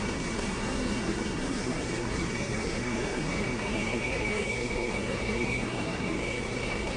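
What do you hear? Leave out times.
Steady engine drone and rushing air inside an aircraft cabin in flight, with a thin steady whine above it.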